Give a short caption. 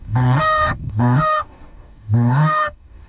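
Canada goose honks.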